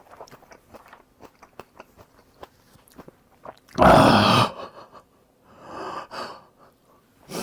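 Close-miked chewing of a mouthful of cold pork trotters in hot mustard dressing, a run of small wet clicks, then about three and a half seconds in one loud, sharp burst of breath, followed by softer heavy breaths, as the mustard stings the nose and makes the eyes water.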